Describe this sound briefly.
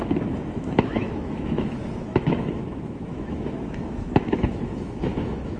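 Fireworks display going off: a run of irregular bangs and crackles, bunching into quick volleys at times, over a steady low rumble.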